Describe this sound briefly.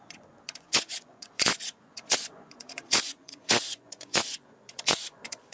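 Hand ratchet clicking as the 10 mm bolts holding the upper intake plenum are loosened.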